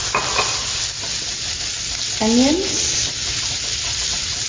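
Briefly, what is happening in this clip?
Browned pork cubes sizzling in hot oil in a tagine base: a steady frying hiss, with a few light clicks as sliced vegetables are dropped into the pan.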